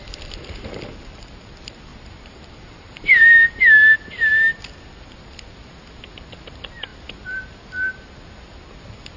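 Three short whistled notes in quick succession, each dipping slightly in pitch and then held briefly, followed a few seconds later by two fainter, shorter notes.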